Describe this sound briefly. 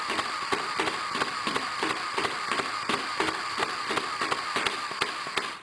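Crosman Pulse M70 fully automatic airsoft gun firing plastic BBs in three long bursts of rapid, evenly spaced clicks.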